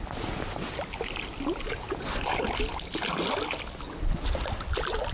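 Water splashing and trickling beside a small boat as a hooked zander is played and brought in on spinning tackle, with scattered short clicks and knocks, the sharpest about three seconds in.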